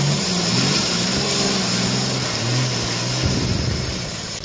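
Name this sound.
car engine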